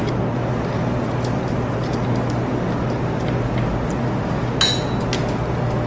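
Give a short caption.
Light clicks and taps of fingers and fiber cable on a plastic fiber cable tray as the cable is pressed into its fixtures.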